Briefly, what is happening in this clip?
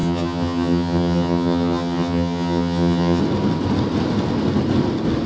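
Cabin noise inside an Airbus A380 taxiing on the ground. It is a steady rumble and hum from its Rolls-Royce Trent 900 engines and airframe, with a faint constant whine and a few light knocks from the wheels over the taxiway.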